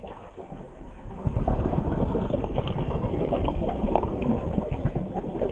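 Scuba breathing heard underwater: a short high hiss from the regulator at the start, then a rush of exhaled bubbles from about one and a half seconds in.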